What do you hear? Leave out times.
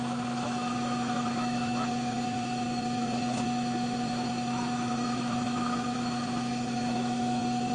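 Steady electrical hum in a workshop, with a few faint light metallic clicks as a hydraulic cylinder rod is screwed by hand into its threaded piston.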